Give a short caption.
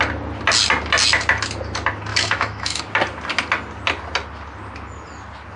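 Hand ratchet clicking in four bouts of quick clicks as it is worked back and forth, loosening the camshaft bearing cover bolts on a Honda VFR800 VTEC engine a little at a time while the valve spring pressure is relieved.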